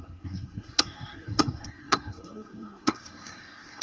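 A heavy cleaver chopping raw chicken on a wooden tree-stump block: five sharp chops, spaced about half a second to a second apart. Birds honk in the background.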